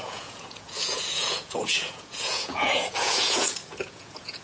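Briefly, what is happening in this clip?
Close-up eating sounds of a person chewing soft braised meat with the mouth full: wet, sticky chewing and lip smacking in many irregular short clicks, with a few longer sucking, slurping stretches.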